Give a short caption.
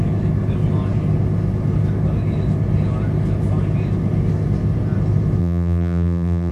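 Cabin noise inside a Class 170 Turbostar diesel multiple unit running at speed: a steady low rumble from the underfloor diesel engine and the wheels on the track.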